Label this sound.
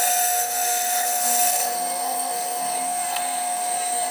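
metal lathe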